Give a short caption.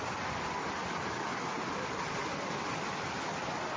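Steady rushing splash of water from the fountain jets of a splash pool.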